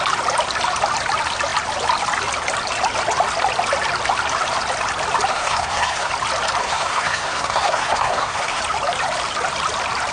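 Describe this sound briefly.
Small stream trickling and babbling steadily, a constant rush of water with many quick little splashes.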